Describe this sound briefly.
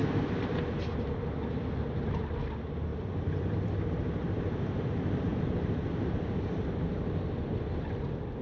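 Van engine hum and tyre noise heard from inside the cab while driving through town.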